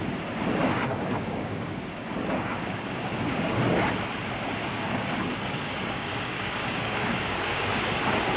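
Steady rushing jet and airflow noise of a jet fighter in a high-speed dive, swelling briefly about one second and again about three and a half seconds in.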